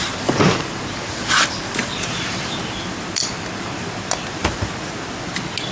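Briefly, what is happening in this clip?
Scattered clicks and short scrapes of a motorcycle electric starter motor being handled and a screwdriver being set to the bolts of its housing to take it apart.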